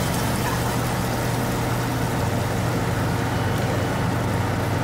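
A steady low hum with a faint even hiss above it, unchanging throughout.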